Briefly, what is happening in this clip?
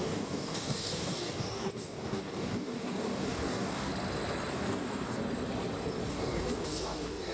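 ICF-built multiple-unit passenger train passing close by, its wheels clattering on the rails with many sharp clicks.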